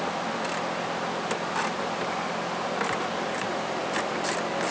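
Scattered small metal clicks and rattles as a car battery's cable terminal is worked loose and lifted off the post, over a steady background hum.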